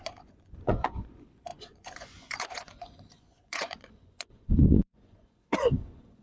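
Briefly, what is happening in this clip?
Scattered clicks, knocks and rustling of a person climbing past the seats of a van and settling into a rear seat, with a few louder thuds from the seat and body against it.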